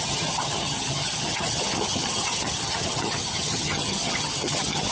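Steady hiss of steam from a 7¼-inch gauge miniature steam locomotive, with scattered light clicks and a sharper knock about five seconds in.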